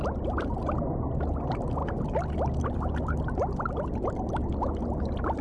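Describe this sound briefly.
Underwater ambience: continuous bubbling and gurgling, with many small bubbles giving quick rising blips over a steady low rumble.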